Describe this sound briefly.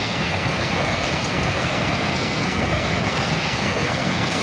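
WAG-9 electric locomotive sounding its horn in two long blasts.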